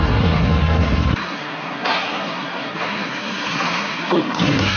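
A steady noisy wash of game ambience with a few sharp knocks. The low rumble drops away about one and a half seconds in and returns near the end, where two knocks come close together.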